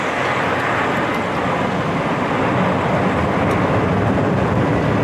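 Snowplow truck driving along a snow- and sleet-covered road, a steady rushing of engine and road noise.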